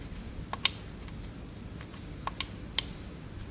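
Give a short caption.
Small slide switches and tactile push buttons on an FPGA development board clicking as a password is keyed in: about a dozen sharp clicks at irregular intervals, several in quick pairs.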